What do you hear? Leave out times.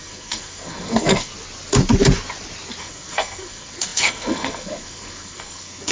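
Computer mouse and keyboard clicks: scattered, irregular single clicks.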